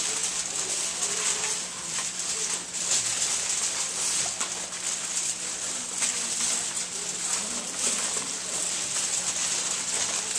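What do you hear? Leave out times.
Aluminium foil being crumpled and shaped by hand, a continuous crinkling rustle made up of many small crackles.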